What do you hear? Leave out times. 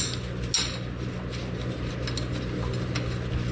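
Hand ratchet wrench clicking in quick runs as four bolts holding the main shaft in an International 1066 speed transmission are run down and tightened. A few separate sharp metal clinks come before the ratchet runs.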